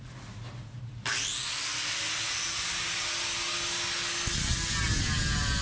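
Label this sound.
angle grinder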